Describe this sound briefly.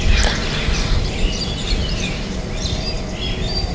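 Many small birds chirping and calling over a steady low background rumble.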